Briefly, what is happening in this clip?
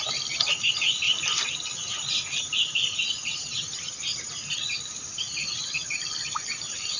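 Insects chirring steadily: a high, even buzz with a fast, very high pulsing above it.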